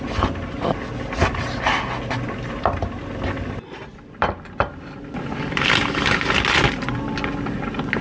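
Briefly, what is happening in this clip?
A chef's knife cutting through a tomato onto a wooden chopping board.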